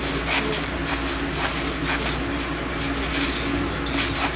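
Cardboard trading cards sliding and flicking against each other as fingers push through a fanned stack, a soft scattered rustling with small ticks.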